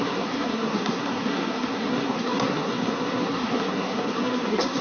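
Steady room hum with a few faint ticks of fingernails picking at the sealed cellophane wrap of a small cardboard box: one tick about two and a half seconds in and a quick cluster near the end.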